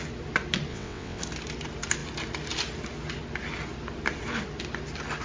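Plastic scraper tool rubbing over a diamond painting canvas and its plastic cover film, with faint scraping, crinkling of the film and scattered small clicks and taps.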